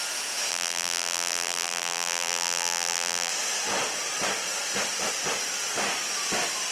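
Twin Rolls-Royce Bristol Viper jet engines of a jet-powered 1940 Ford fire truck running hard with a steady hiss and whine, the whine slowly rising and falling. From about four seconds in, a run of sharp, irregular pops comes as the afterburners throw bursts of flame from the stacks.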